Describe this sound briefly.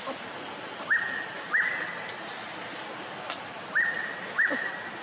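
Four short whistle-like animal calls in two pairs, each jumping up sharply to one high pitch and holding it briefly, over a steady outdoor hiss.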